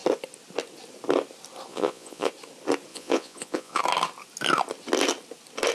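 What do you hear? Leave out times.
A person chewing soft chalk close to the microphone.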